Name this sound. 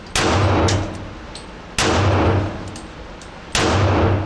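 pistol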